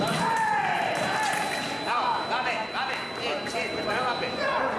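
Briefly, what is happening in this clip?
Echoing hall ambience of people talking and calling out during a foil fencing bout, with scattered sharp clicks of blades and footwork on the piste and a faint high steady tone that comes and goes.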